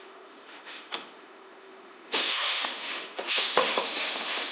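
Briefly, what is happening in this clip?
Compressed air hissing from a flap wheel wrapping machine's pneumatic cylinders and valves.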